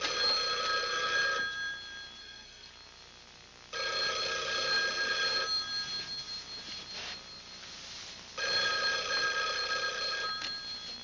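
Landline telephone bell ringing, three rings of about two seconds each with pauses of a few seconds between them.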